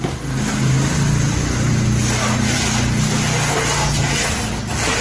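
A motor running steadily with a low hum, fading out near the end, with a few light scrapes and knocks on top.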